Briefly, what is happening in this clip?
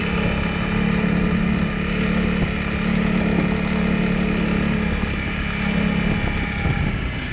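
Honda CRF250 Rally's single-cylinder engine running steadily under throttle.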